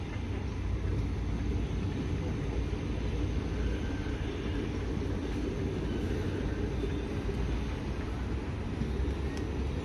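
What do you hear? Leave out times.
Passenger coaches of a slow-moving express train rolling past on the track, a steady low rumble.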